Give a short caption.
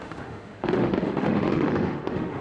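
Fireworks bursting.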